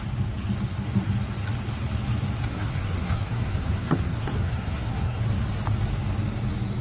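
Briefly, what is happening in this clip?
Sliced eggplant, onion and tomato sizzling steadily in oil in a non-stick frying pan.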